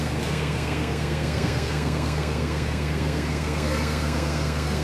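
Radio-controlled stock trucks racing on a dirt track, heard as a wash of noise over a constant low hum.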